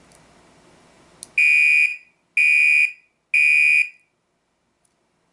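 Second-generation Gentex SHG fire alarm horn sounding three half-second blasts of one steady tone about a second apart, the temporal-three evacuation pattern, run off a 9-volt battery for a test. A light click comes just before the first blast.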